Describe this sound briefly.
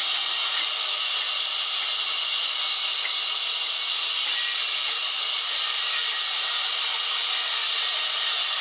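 Sawmill band saw running and cutting through a thick timber plank as workers feed it past the blade: a loud, steady hissing rush.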